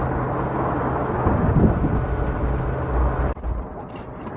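Steady outdoor noise with a faint low hum. It cuts off sharply about three and a half seconds in, giving way to a quieter indoor stretch with a few small clicks.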